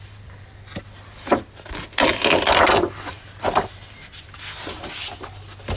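Large sheets of 12x12 patterned scrapbook paper being lifted, flipped and laid down onto a pile: rustling and flapping paper with light taps. The loudest rustle comes about two and a half seconds in.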